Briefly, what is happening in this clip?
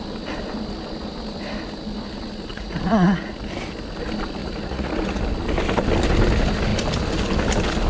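A GT Sanction enduro mountain bike riding down a rough dirt and rock trail, heard from a chest-mounted action camera: steady tyre and rolling noise, with frequent knocks and rattles from the bike over bumps.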